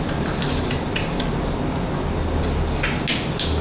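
Small clicks and taps of a hard plastic toy accessory being handled: the hinged piece is moved and lifted off a display turntable. The sharpest two clicks come about three seconds in.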